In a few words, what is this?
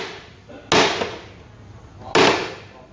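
bang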